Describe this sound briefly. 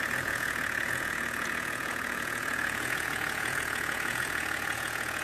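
BMW M51D25 2.5-litre inline-six turbodiesel starting.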